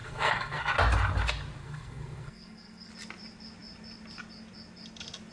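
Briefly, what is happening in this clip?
Handling noises of a keyboard's plastic case and cable parts being fitted together: scattered clicks, taps and knocks.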